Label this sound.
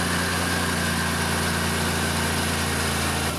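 car engine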